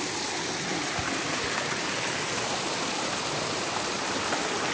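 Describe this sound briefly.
Water from a small waterfall splashing over rocks into a pool: a steady rush of flowing water.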